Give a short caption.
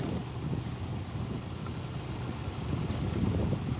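A vehicle's engine running steadily while moving along a dirt road, with a continuous low rumble of road noise.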